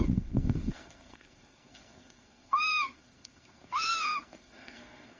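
Young kittens mewing: three short, high-pitched mews, one right at the start, one about three seconds in and one about a second after that. Clothing rustles loudly during the first second.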